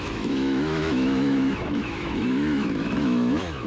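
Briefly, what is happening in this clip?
Yamaha YZ250 two-stroke single-cylinder dirt bike engine being ridden along a trail, its revs rising and falling over and over as the throttle is worked on and off.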